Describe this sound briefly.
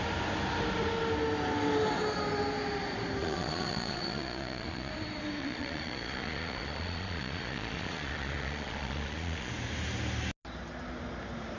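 Low-floor articulated electric trams running past on street track, with a steady rumble of wheels on the rails.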